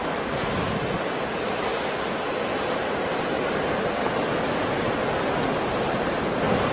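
Ocean surf: waves breaking and washing in a steady, continuous rush, with no single crash standing out.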